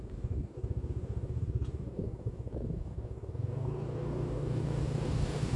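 Motor scooter engine idling with an even low pulse, then pulling away from about four seconds in as it settles into a steadier, louder drone, with wind rushing over the microphone.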